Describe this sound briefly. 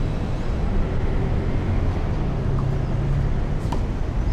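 Steady low outdoor rumble of wind on the microphone and distant traffic.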